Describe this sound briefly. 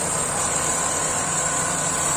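Single-head computerised quilting machine running steadily as it stitches, a constant mechanical drone of the sewing head and motors.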